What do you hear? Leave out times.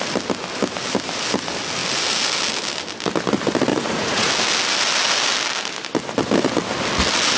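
Fireworks display.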